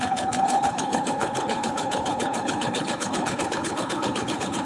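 Electric sewing machine running steadily at speed while stitching a seam, its needle going in a rapid, even rhythm of strokes. The motor whine creeps up in pitch over the first couple of seconds, then holds.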